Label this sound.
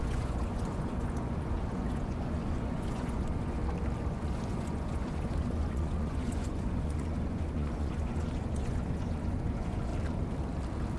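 tugboat engine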